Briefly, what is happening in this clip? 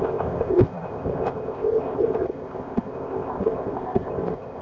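Muffled underwater sound picked up by a waterproof compact camera held under water: a steady low hum and wash of water.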